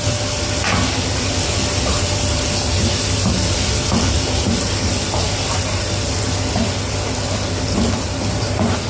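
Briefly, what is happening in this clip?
Masala paste sizzling and frying in hot oil with curry leaves, stirred and scraped around a frying pan with a wooden spatula, with scattered light knocks of the spatula on the pan.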